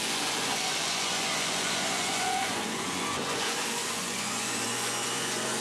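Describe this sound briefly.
Electric centrifugal juicer's motor running loud and steady while it shreds green vegetables and fruit. Its pitch sags and recovers a couple of times as produce is pressed down the feed chute, loading the motor.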